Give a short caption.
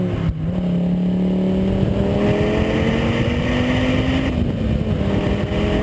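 Donkervoort D8 GTO-JD70's turbocharged Audi five-cylinder engine pulling hard, its pitch climbing slowly and dropping sharply at each gear change.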